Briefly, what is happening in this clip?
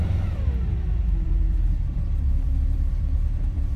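Ford 200 inline-six with a Clifford 6-into-1 header and Weber 38/38 carburettor idling steadily at about 1000 rpm, heard from inside the cabin.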